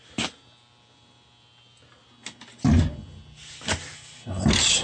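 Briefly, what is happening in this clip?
A faint steady low electrical hum, broken by a few short knocks and clunks of handling near the boiler's burner door.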